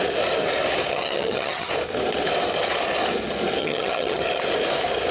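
Hand-pushed two-wheeled metal corn seeder rolling over dry sandy soil: a steady scraping rattle with many small clicks from the frame and blade working through the dirt.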